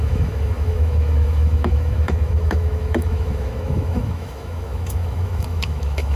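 Honey bee swarm buzzing on a log hive: a faint steady hum that fades about four seconds in, and a few sharp ticks, over a loud, steady low rumble.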